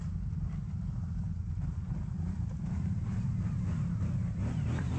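ATV engine running steadily at low speed.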